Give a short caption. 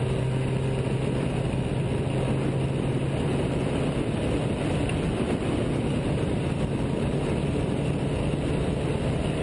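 Riley 12/4 Special's four-cylinder engine running hard at racing speed, heard from on board with heavy rushing noise from the wind.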